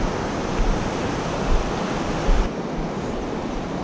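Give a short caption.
Rushing water of a fast, rocky creek, a steady loud hiss.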